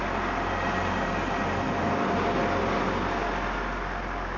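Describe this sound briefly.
Class 175 diesel multiple unit running beneath a footbridge: a steady rumble from its underfloor diesel engines and wheels on the rails.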